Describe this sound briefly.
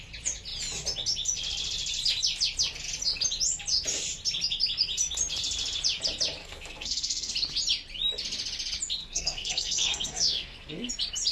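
Caged songbirds singing: a fast, near-continuous twittering of rapid chirps and trills.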